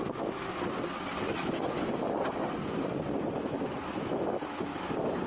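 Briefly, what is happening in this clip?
Caterpillar 345CL excavator's diesel engine running steadily under load as it works to drag a bulldozer out of the mud.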